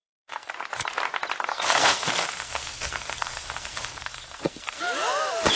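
Fireworks going off: crackling and hissing, then several whistles that rise and fall in pitch about a second from the end, followed by a sharp bang.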